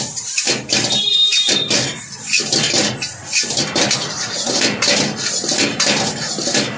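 Steel ladle scraping and clanking against a wok as food is stir-fried, with irregular metallic knocks several times a second.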